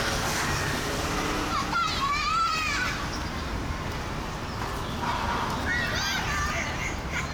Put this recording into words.
Standing next to Elementary school, Students are playing games, Construction noise from afar.Sony PCM D50